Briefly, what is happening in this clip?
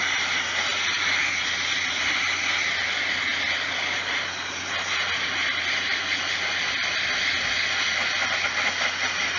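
DB500 Dustless Blaster wet abrasive blasting: a loud, steady hiss of water and 40/70 crushed glass jetting from the nozzle onto an HQ Holden guard, stripping the paint back to bare metal, with a couple of brief dips as the nozzle moves.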